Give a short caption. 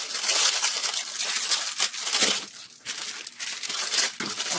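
Instant noodles boiling in a pot of water.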